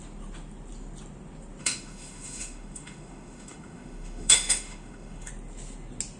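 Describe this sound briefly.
Metal forks clinking against ceramic plates and bowls while eating.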